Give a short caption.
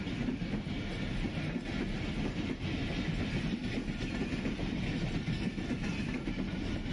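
Pakistan Railways passenger train coaches rolling past close by on the near track. The sound is loud and steady.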